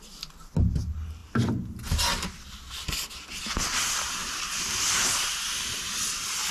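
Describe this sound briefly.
A cloth rubbed back and forth over a sanded oak board, working mineral oil into the wood in steady, regular wiping strokes.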